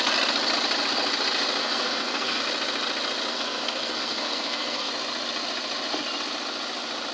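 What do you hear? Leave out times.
Two-wheel power tiller's single-cylinder diesel engine running with a rapid, steady knock while it tills a flooded rice paddy, fading gradually as it moves away.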